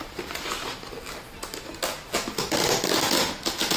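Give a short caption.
Cardboard mailer envelope being torn open by hand.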